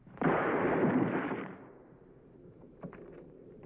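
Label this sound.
gunshot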